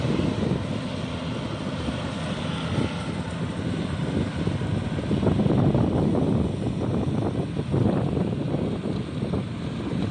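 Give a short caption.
Yanmar AW82V crawler combine harvester running under load while harvesting rice: a steady engine note blended with the churning of its cutter and threshing drum.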